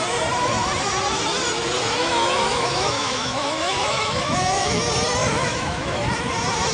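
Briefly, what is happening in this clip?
Several radio-controlled racing trucks running on a dirt track. Their motors overlap, each rising and falling in pitch as the throttle is worked.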